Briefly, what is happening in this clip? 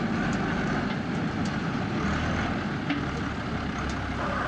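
Tractor diesel engines running steadily under load as they drive sugar beet topping and lifting machinery.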